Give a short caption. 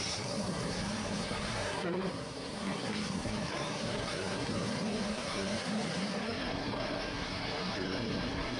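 Scattered knocks and clunks of hand tools on car body sheet metal over a steady hum.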